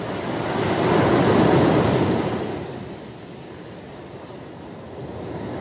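Ocean surf: one wave swells and washes in, loudest about two seconds in, then drains away, and the next starts to build near the end.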